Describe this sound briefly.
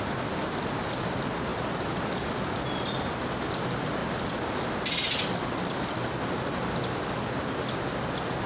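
Steady, high-pitched insect drone, with about eight short chirps scattered through it.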